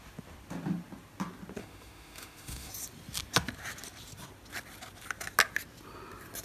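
Clear plastic cups and small containers being handled and set down: scattered light clicks and rustles, with a few sharper clicks in the second half.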